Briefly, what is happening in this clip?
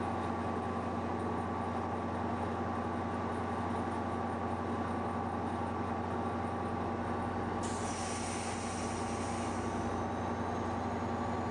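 Steady low rumble of a moving commuter train, heard from inside the coach.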